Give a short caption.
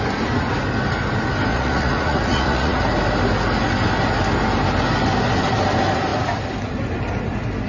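Steady mechanical hum and whir of a Slurpee frozen-drink machine and the store's refrigeration.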